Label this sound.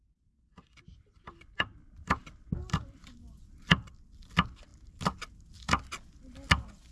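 knife chopping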